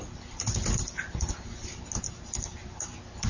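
Computer keyboard keys clicking as a word is typed, in short irregular runs of keystrokes.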